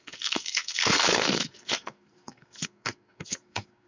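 Foil wrapper of a 2011 Prestige football card pack being torn open, a crinkling rip about a second in, followed by scattered light clicks as the cards are handled.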